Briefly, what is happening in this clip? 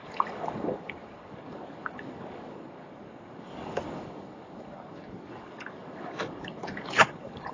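Choppy sea water lapping and splashing against a Hobie Revolution 13 kayak's hull, with scattered small knocks and ticks.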